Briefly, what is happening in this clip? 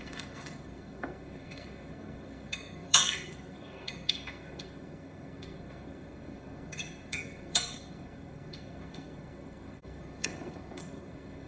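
Cutlery clinking against a plate or dish: about eight light, scattered clinks over a faint steady hum.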